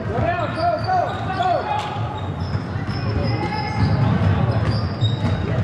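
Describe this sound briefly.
Basketball bouncing on a hardwood gym floor during play, with indistinct shouts from players and onlookers, echoing in a large gymnasium.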